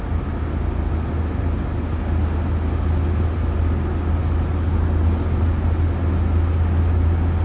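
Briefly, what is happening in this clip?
Volvo PV 544's four-cylinder engine and road noise heard inside the cabin while cruising at motorway speed.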